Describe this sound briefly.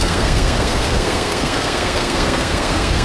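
Steady rain falling on open water and a waterfront, with a low rumble underneath.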